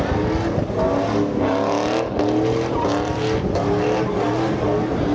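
Pickup truck engine held at high revs through a smoky burnout and donuts, its pitch climbing and dipping again and again over the hiss and squeal of spinning tyres.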